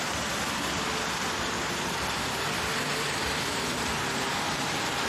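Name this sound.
road traffic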